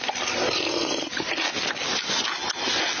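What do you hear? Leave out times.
Close-miked slurping of spicy hot and sour soup from a small bowl.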